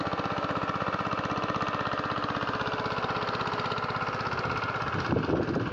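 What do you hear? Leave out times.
VST power tiller's single-cylinder diesel engine running steadily under load as it ploughs.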